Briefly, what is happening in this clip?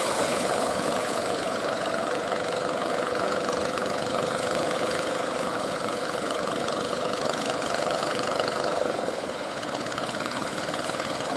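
A motorboat engine running steadily, mixed with the rush of surf.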